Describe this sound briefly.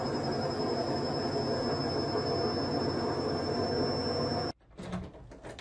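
Candy front-loading washing machine on a spin cycle: a loud steady whir and rumble with a high whine that creeps slowly up in pitch.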